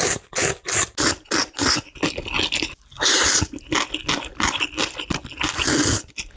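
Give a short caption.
Close-miked eating of spicy instant ramen. Noodles are slurped from a wooden ladle in several long, loud slurps.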